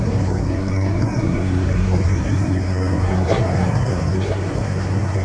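JCB 8026 CTS mini excavator's diesel engine running steadily with a low hum while the boom and bucket are worked, with a couple of faint clicks about midway.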